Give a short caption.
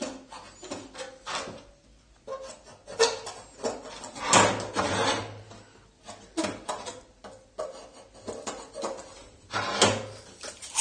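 Aluminium window profiles being handled on a wooden workbench: irregular knocks, clatters and sliding scrapes of metal on wood.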